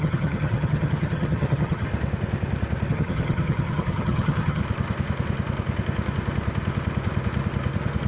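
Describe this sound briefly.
Kubota DC-70 Plus crawler combine harvester's diesel engine running steadily with a fast, even pulse as the machine moves.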